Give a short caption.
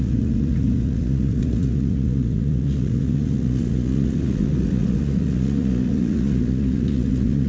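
Refrigeration vacuum pump running steadily with a loud, even low hum, evacuating the refrigerator's copper line through its hose.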